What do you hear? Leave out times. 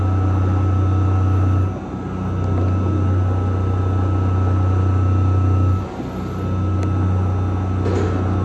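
CNC mill spindle driving a three-insert carbide endmill through a slot in mild steel.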